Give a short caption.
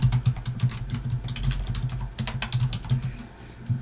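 Typing on a computer keyboard: quick, irregular runs of keystrokes with a couple of short pauses, over a steady low hum.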